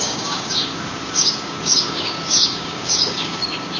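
Birds chirping quietly: short, high chirps every half second or so over a faint steady background.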